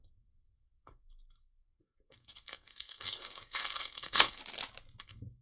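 Foil trading-card pack being torn open and crinkled by hand: a dense run of crackling and tearing that starts about two seconds in and lasts about three seconds, loudest near the end. Before it, faint soft handling of cards.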